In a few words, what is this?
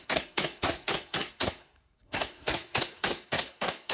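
shotgun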